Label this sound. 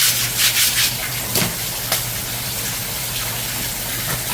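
scraping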